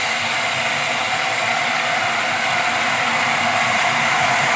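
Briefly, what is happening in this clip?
LNER A4 Pacific steam locomotive 60007 Sir Nigel Gresley drifting slowly past, a steady hiss of steam with some mechanical rattle from its motion, growing steadily louder as it approaches.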